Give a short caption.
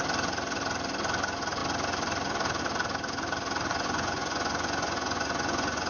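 Fordson New Performance Super Major's three-cylinder diesel engine running steadily under load, pulling a plough.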